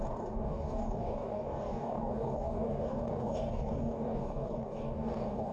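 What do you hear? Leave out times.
Steady wind and road rumble picked up by a handlebar-mounted camera on a road bike rolling over wet asphalt, with occasional clicks from the bike.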